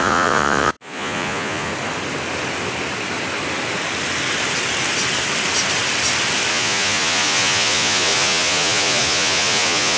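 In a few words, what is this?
floodwater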